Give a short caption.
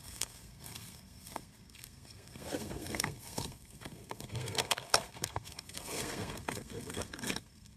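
Plastic sheeting and dry vegetation rustling and crackling as a perforated plastic sheet is handled and lifted off the ground.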